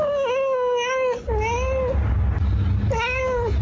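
Domestic cat meowing three times: a long drawn-out meow, a shorter one straight after it, and another about three seconds in.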